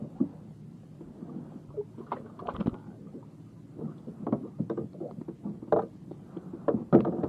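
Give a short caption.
Water lapping and slapping against the hull of a small wooden fishing boat.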